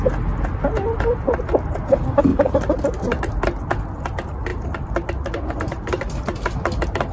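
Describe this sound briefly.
Several hens pecking feed from a metal bowl: rapid, irregular clicks of beaks striking the metal, with soft hen clucks in between.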